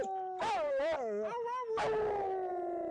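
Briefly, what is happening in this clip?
Dog howling and 'talking' in a series of wavering, warbling howls, several short ones.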